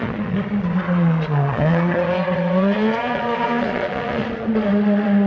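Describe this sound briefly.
Nissan Sunny 2.0 GTi rally car's 2.0-litre four-cylinder engine revving hard on a stage run.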